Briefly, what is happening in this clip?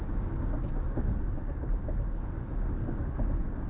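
Steady road noise inside a car driving at freeway speed on wet pavement.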